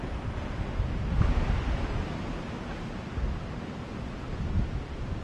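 Storm wind rushing steadily through the trees, with gusts buffeting the microphone in low, uneven rumbles; a gust swells about one and a half seconds in.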